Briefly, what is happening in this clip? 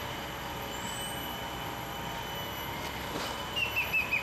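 Banded Bay Cuckoo calling.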